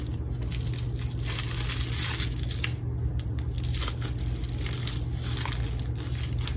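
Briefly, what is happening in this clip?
Thin plastic tipless piping bag crinkling and rustling in irregular bursts as it is twisted and tied in a knot by hand, over a steady low hum.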